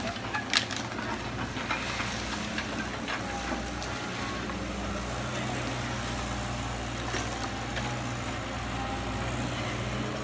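Kobelco hydraulic excavator's diesel engine running with a steady low drone, with a sharp click about half a second in.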